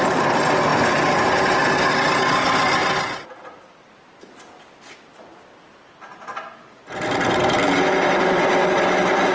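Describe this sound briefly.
Wood lathe spinning a long cherry post while a turning gouge cuts it round: a loud, continuous chattering cut over the motor's steady hum.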